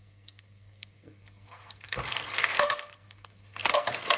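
Vongole veraci and lupini clams tipped from a plastic colander into a frying pan of hot olive oil: shells clattering onto the pan as the oil sizzles. This comes in two loud bursts, about two seconds in and again near the end, after a quiet start.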